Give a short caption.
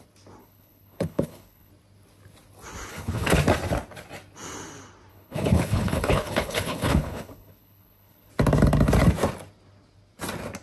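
A kitten scratching and scrabbling at a cardboard box, with clicks and knocks.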